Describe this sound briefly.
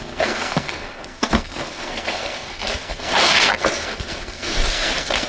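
Large soft sponges soaked in dish-soap foam being squeezed by hand: wet squelching and crackling of foam.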